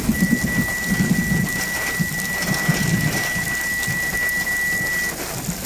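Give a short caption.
Heavy rain pouring down onto a road and hillside, a steady hiss.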